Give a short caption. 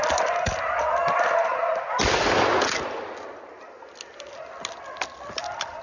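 A pack of rabbit hounds baying in the distance while running a swamp rabbit.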